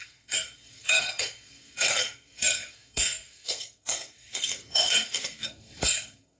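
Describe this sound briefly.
A metal spoon and a glass bowl knocking and scraping against a stainless-steel mixing bowl.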